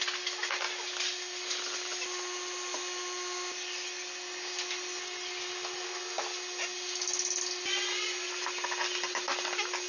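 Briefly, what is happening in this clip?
Notched wooden pieces of a castle joint being fitted together by hand: sharp wooden knocks and rubbing.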